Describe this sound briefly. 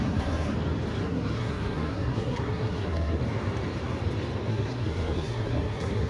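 Freight train of hopper and tank cars rolling past, a steady low rumble.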